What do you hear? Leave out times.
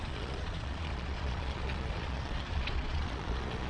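Bicycle tyres crunching steadily over a gravel trail, a fine continuous crackle, with wind rumbling on the handlebar-mounted action camera's microphone.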